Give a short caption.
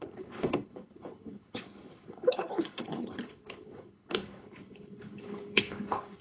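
Hands working over the top of an engine.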